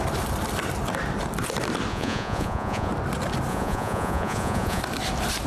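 Cardboard shipping box being pried open by hand: the lid flap scraping and rubbing against the cardboard, with scattered crackles and knocks of handling.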